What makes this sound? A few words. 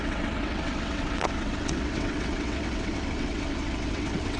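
van engine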